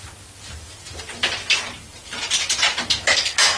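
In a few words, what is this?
knocking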